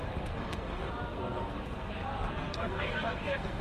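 Several people's voices talking and calling out over a steady low outdoor rumble, with someone saying "yeah" and laughing near the end.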